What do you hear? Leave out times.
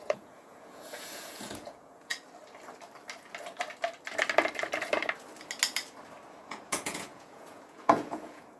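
A wooden stick stirring dye in a glass measuring jug, knocking and scraping against the glass in irregular clusters of taps and clinks.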